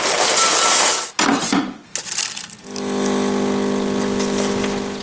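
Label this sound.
pouring cereal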